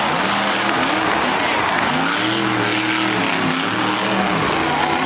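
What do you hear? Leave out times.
Monster truck's supercharged V8 engine revving hard again and again, its pitch climbing and dropping in a run of throttle blips, over a steady wash of noise.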